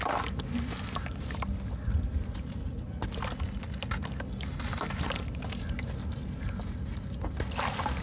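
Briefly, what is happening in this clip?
Soft sand-cement chunk crumbled by hand over a basin of water: scattered crunchy crackles and grit trickling into the water.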